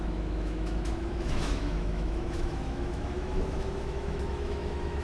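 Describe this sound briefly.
Heuliez GX 317 GNV natural-gas city bus idling while stationary.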